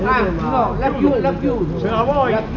Via Felice Cavallotti, Massa MS, Italia - La Fontana del Mascherone
Ogni giorno gli uomini e le donne della borgata si ritrovano alla Fontana del Mascherone. Più o meno a qualsiasi ora c'è qualcuno. Parlano, discutono, ridono, commentano i fatti della borgata e quello che succede nel mondo e nella loro vita.